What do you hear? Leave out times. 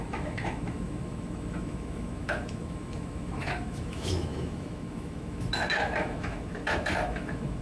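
Scattered clicks and knocks of a bark-edged log section being handled and fitted onto a wood lathe that is not running.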